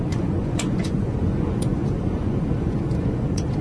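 About five small, sharp clicks at uneven intervals, the loudest near the start, as secondary lead connectors are pushed into the secondary terminal tray of an Eaton Series NRX circuit breaker. A steady low background noise runs underneath.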